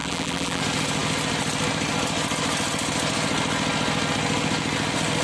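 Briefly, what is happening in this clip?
Large engine-driven circular sawmill blade ripping teak into boards, with the machine's steady drone underneath.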